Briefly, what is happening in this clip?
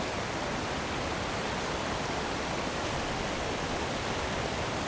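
Steady rush of a fast river running over a shallow pebble riffle.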